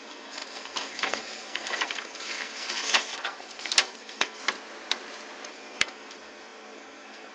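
A run of short clicks and taps from computer mouse and keyboard use, packed close together for the first few seconds and then a handful of single clicks, over a steady background hiss.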